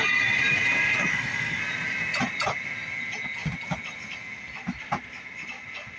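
A Stadler Flirt electric multiple unit pulling away, its running noise fading steadily, with a steady high whine and a few sharp clicks of wheels over the rails.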